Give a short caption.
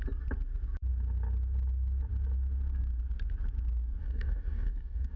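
Jeep engine running with a steady deep rumble while the vehicle crawls off-road, with frequent short clicks and knocks from the tires rolling over leaves, sticks and rocks.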